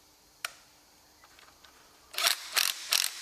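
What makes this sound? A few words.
impact driver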